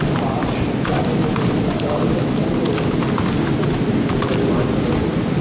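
Typing on a computer keyboard: scattered, irregular key clicks as text is entered.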